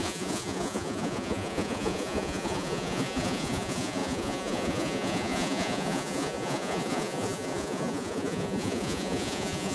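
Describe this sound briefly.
Freight train of covered hoppers and boxcars rolling past close by, its wheels clattering steadily over the rails.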